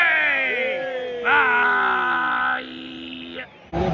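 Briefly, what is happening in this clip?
Football stadium crowd groaning.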